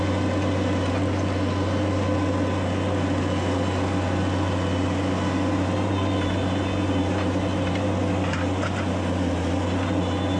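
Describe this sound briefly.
An engine running steadily at a constant speed with a strong low hum.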